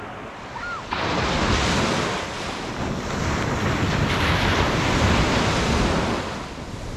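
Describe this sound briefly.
Ocean surf on a sandy beach.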